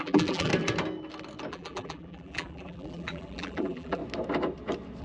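Boat trailer's hand-crank winch being worked, its ratchet pawl clicking over the gear teeth: a fast run of clicks for about a second, then slower, irregular clicks.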